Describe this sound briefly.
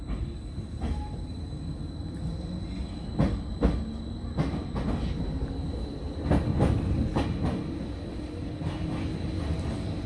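Athens Metro Line 1 electric train heard from inside the carriage as it pulls away and gathers speed.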